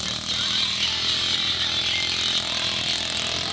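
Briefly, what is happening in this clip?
Honda Pioneer 500 side-by-side's single-cylinder engine running steadily as it drives along a muddy trail, with a constant hiss over the engine note.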